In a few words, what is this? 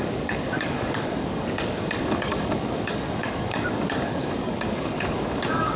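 woodpecker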